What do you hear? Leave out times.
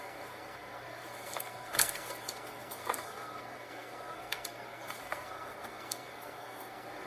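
Scattered small clicks and taps of plastic pry tools against the Samsung NP355V5C laptop's chassis and a ribbon-cable connector as it is worked loose.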